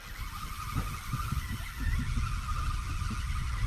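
Wind buffeting the microphone in an irregular low rumble, over a steady higher hiss.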